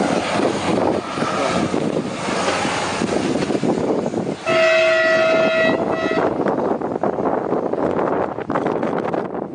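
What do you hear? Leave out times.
Passenger train passing close by on the rails, sounding its horn.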